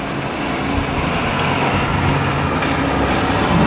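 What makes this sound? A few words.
ambient noise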